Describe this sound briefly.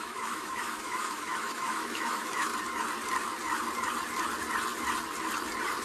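1Zpresso hand-cranked coffee grinder grinding whole coffee beans.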